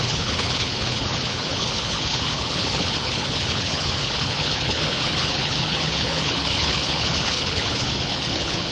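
MSRTC bus's diesel engine running steadily while under way, heard from the driver's cabin, with steady road noise.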